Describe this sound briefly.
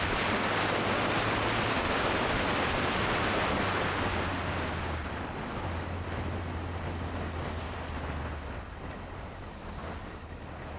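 Yamaha YZF-R6's 600 cc inline-four engine running at low road speed.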